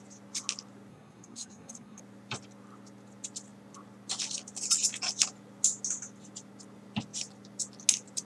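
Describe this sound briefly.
Folded paper 3D origami units rustling and clicking as they are picked up and pushed onto a paper wing: scattered short crinkles and taps, irregular, over a faint steady low hum.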